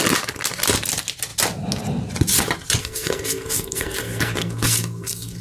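Trading-card packaging crinkling and cards being handled, a rapid run of small clicks and crackles that thins out toward the end. A faint low hum comes in about halfway through.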